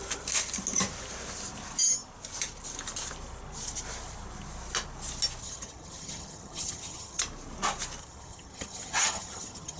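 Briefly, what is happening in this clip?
Irregular metallic clinks, taps and knocks as tools and rusty classic Mini rear suspension parts are worked by hand.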